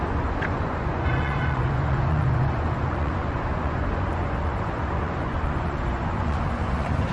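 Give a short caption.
Steady outdoor background noise like passing road traffic, with a low hum throughout.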